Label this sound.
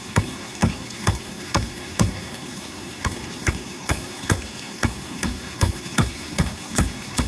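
striking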